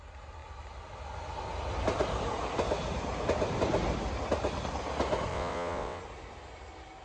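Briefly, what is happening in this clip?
Class 755 Stadler FLIRT bi-mode multiple unit approaching and passing close at speed, its wheels clattering over the rail joints.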